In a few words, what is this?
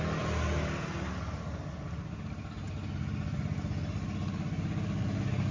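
engine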